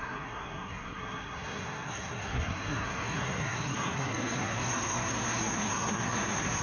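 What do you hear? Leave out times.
ATR 72-500 twin-turboprop airliner on landing approach, its engines and propellers droning steadily louder as it nears and passes close by.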